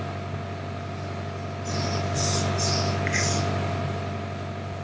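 Steady background hum and hiss, with a few short, soft hissing sounds about two to three and a half seconds in.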